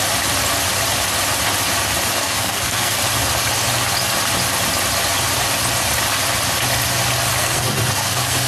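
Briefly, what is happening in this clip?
Cabbage pakoras deep-frying in hot oil: a steady sizzle.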